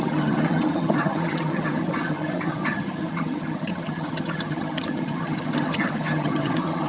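Light scattered clicks and crackles as pieces of crisp-skinned roast pork belly are handled and set on a plate, over a steady low hum.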